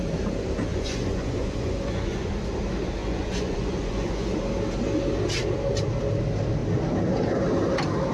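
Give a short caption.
Diesel-electric locomotive engine running steadily, heard in the cab as a continuous rumble with a steady hum.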